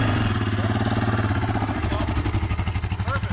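A small off-road engine that comes in suddenly about a third of half a second in, then idles steadily with an even pulse.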